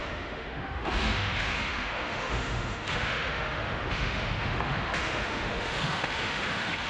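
Hockey game in play: a loud, rushing noise with sudden knocks every second or so, from sticks, puck and players on the rink.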